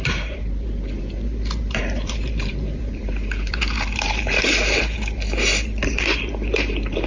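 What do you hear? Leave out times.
Close-up eating sounds: wet chewing and crunching of a lettuce wrap of fish and rice noodles, with many small smacks and clicks.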